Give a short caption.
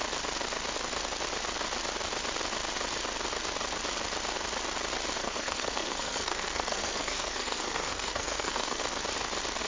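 Steady static hiss with a thin high whine over it, unchanged throughout and not following the plane's motor or speed. This is the noise of the empty audio channel of an analog 1.2 GHz FPV video link.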